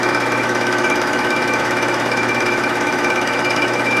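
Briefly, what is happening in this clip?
Vertical milling machine running an end mill in a light cut on the welded aluminum crankcase of a 1947 Harley-Davidson knucklehead, the case fed slowly past the cutter on a hand-cranked rotary table. The machine noise holds steady, with a high whine.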